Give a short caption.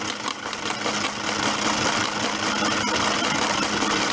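Model stone-crushing plant running: a steady electric-motor whine with a dense, continuous clatter of gravel rattling and clinking through the crusher.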